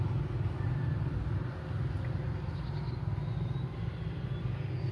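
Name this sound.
engine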